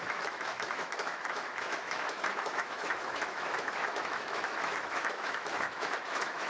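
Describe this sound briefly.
A roomful of people applauding: dense, steady clapping after a speech ends.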